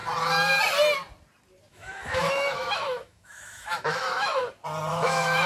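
Domestic geese honking in a series of calls, most about a second long with a couple of short honks between, separated by brief pauses.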